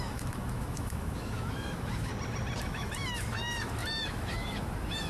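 A bird calling again and again: short calls that rise and fall in pitch, coming closer together in the second half.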